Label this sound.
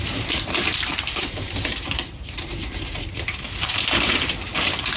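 handling noise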